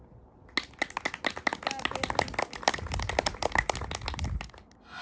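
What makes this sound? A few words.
applause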